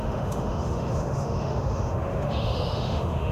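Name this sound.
bird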